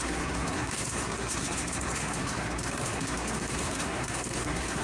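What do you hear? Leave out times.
Seasoning shaker bottle shaken over raw pork ribs in a stainless steel sink, its granules giving irregular light ticks over a steady low background hum.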